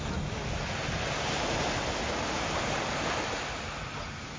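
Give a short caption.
Small waves washing onto a pebble beach, with wind buffeting the microphone.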